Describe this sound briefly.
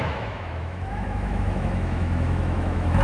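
Chevrolet Corvette Z06's supercharged V8 idling low and revved in four short blips, each rising and falling quickly.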